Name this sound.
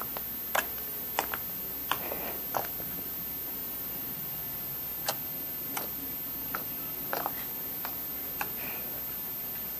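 slime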